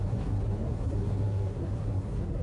Montreal: Gare Centrale (train departure) - Gare Centrale (train departure)
equipment used: AT825 to Marantz PMD671
Train leaving recording from platform